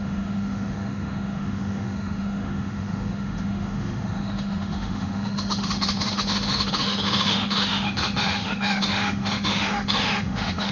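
Chạch ré birds calling in a rapid, dense clucking chatter that starts about five and a half seconds in and grows louder, over a steady low hum.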